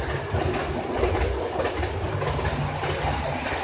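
HO scale model trains running on the layout's track: a steady low motor hum with fast, fine clicking of the wheels over rail joints and points.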